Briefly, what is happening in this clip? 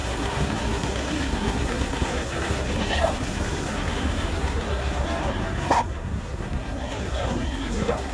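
Steady noise of busy road traffic: car and bus engines running close by, with voices mixed in.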